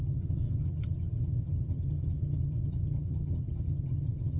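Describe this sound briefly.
Silverado truck engine idling with a steady low rumble, heard from inside the cab.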